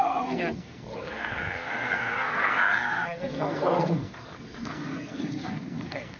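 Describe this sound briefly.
Lion and tiger cubs calling.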